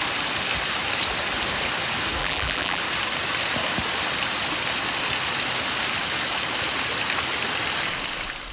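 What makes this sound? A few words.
stream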